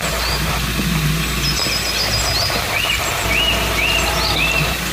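Small birds calling: short high arching chirps repeating about every half second, and a quick run of very high notes about two seconds in. A faint low rumble runs underneath.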